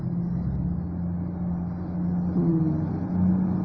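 A steady low motor hum over background noise, growing a little louder about halfway through.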